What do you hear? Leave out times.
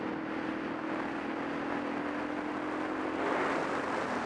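Supermoto motorcycle engine running at road speed.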